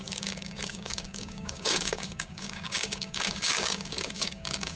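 A foil trading-card pack wrapper being torn open and crinkled by hand: a run of crackles, loudest about two seconds in and again around three and a half seconds in.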